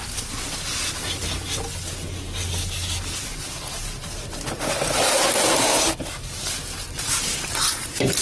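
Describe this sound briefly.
Oil dribbling faintly into a drain pan from an open oil-pan drain hole.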